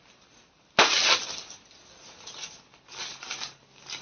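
Rustling of a sequin-embroidered georgette saree as it is unfolded and handled, in several short bursts; the loudest starts suddenly about a second in and fades quickly.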